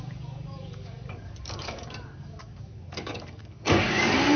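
Small single-cylinder engine of a TL-1.4 MAX mini rice combine harvester, started with the key: a few light clicks at the controls, then about four seconds in the engine catches suddenly and runs with a fast, rattling firing, briefly rising in pitch as it picks up.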